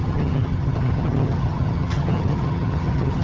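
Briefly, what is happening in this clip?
Tsugaru Railway diesel train running steadily, heard from inside at the front.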